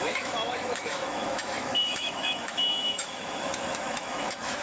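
Flat metal spatula clacking and scraping on a large flat griddle as pav bhaji is mashed and stirred: sharp, irregular knocks several times a second over busy street noise and voices.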